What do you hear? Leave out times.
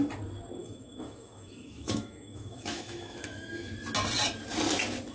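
Stainless-steel bowl and colander clinking and knocking as raw fish steaks are handled and dropped into the bowl.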